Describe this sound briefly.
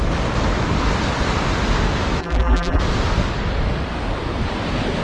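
Small waves breaking and washing up a sandy beach on a calm sea, with wind noise on the microphone.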